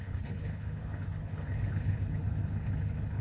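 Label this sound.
car engine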